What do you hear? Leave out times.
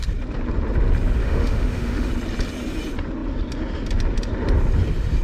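Mountain bike rolling down a dirt singletrack trail: tyres on dirt and rocks under a steady low rumble, with the bike rattling and clicking over the bumps.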